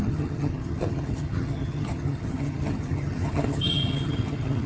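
A pen scratching on paper as words are written by hand, faint over a steady low hum. A brief high tone sounds about four seconds in.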